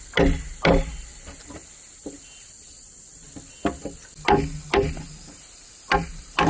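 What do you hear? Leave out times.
A hammer striking a chisel into a wooden house pillar to cut a mortise hole.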